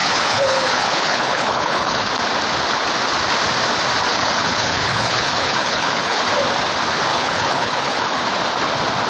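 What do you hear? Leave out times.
Rain falling steadily during a thunderstorm.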